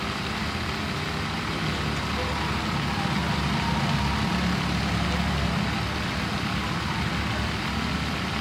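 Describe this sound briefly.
Small engines of bumper boats running steadily, an even engine noise with no revving, with the engine of a Honda-powered boat close by.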